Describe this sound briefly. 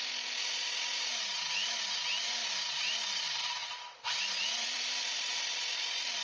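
An SDK electric chainsaw's motor runs at full speed with its chain sawing through a wooden board.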